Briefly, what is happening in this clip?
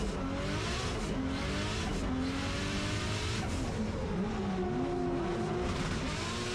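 Toyota JZX100 Mark II drift car heard from inside the cabin on a drift run: the engine revs up and falls back again and again, its pitch swinging with each throttle stab, over a steady rush of tyre and road noise as the car slides.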